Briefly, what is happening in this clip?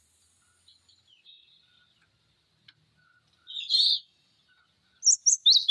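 Cinereous tit (gelatik batu) singing.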